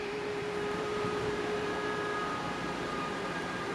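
An electric high-speed train at a station platform: a steady hum and rushing noise, with a faint steady whine that fades about halfway through.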